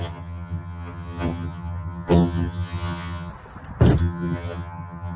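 Bubble wrap and cardboard rustling as a bicycle-engine kit's cast-metal two-stroke engine is lifted out of its box. There are two heavy thuds, the second and louder one about four seconds in, as the engine is set down on the table. Wind rumbles on the microphone.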